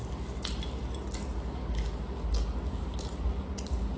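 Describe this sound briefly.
Close-up eating sounds of crunchy bhel puri: chewing, and the dry puffed rice and sev mixture crackling as fingers scoop it up. The sound is a scatter of short, sharp crackles over a low steady hum.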